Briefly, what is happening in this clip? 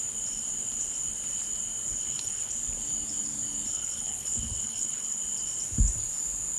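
Steady high-pitched chorus of night insects trilling without a break.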